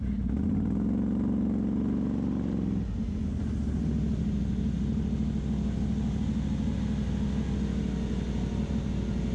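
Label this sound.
ATV engine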